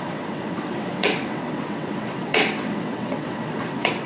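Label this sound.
marker pen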